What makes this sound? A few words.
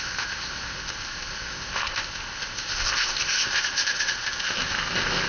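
dirt bike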